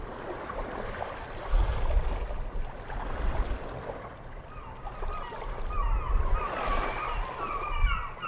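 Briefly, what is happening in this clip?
Ocean surf washing and surging in waves, with heavy low rumbling in the swells.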